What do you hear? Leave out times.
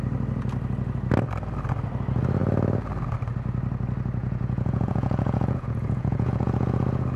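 Yamaha XSR700's parallel-twin engine through an Akrapovic carbon full exhaust with the dB killer fitted, ridden at low revs in slow traffic with several brief changes in the note.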